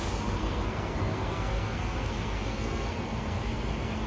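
City street traffic: a steady rumble of passing vehicles, with a faint engine hum joining about three seconds in.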